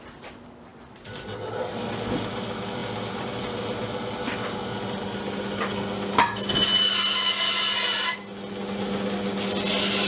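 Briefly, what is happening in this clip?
A click.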